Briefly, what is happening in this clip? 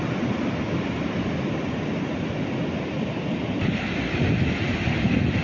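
Ocean surf breaking on a sandy beach, a steady rushing noise mixed with wind buffeting the microphone.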